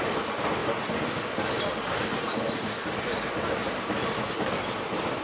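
Express train running on the rails: a steady, even rumble, with a short high tone coming back about every two and a half seconds.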